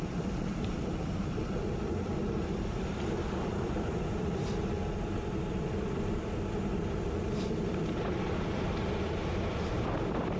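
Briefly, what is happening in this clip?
Wind buffeting the microphone of a bicycle rider in motion: a steady low rumble with tyre noise on gravel and a few faint ticks.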